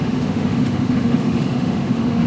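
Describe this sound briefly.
Water at a rolling boil in a stainless steel pot: steady bubbling with many small crackling pops.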